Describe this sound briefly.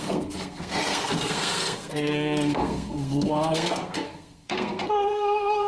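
Screwdriver and metal door parts of an Early Ford Bronco being worked to remove the wing window: irregular clinks, knocks and scraping of metal on metal.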